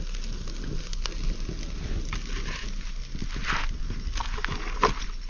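Charcoal grill crackling and sizzling under peppers and onions on the grate, irregular crackles and clicks, a few louder ones near the end, over a steady low rumble.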